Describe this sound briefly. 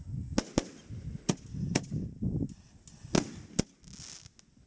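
A fireworks display going off.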